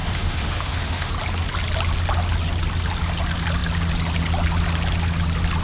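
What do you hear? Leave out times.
Small shallow forest brook bubbling and trickling over stones: a steady babbling rush of water.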